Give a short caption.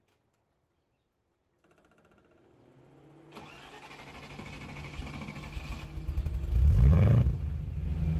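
Newly built Rover 3.9-litre V8 in a 1985 Land Rover Defender 90, heard at its stainless steel exhaust.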